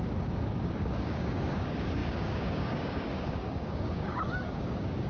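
Ocean surf washing in and foaming in the shallows, a steady rushing noise. A brief high-pitched squeal cuts through about four and a half seconds in.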